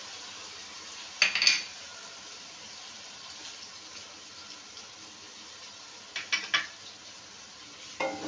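Chicken gizzards and livers in a little water simmering and sizzling softly in an aluminium karahi. Sharp knocks of utensils against the pan come about one and a half seconds in and again a little before the end, and stirring starts near the end.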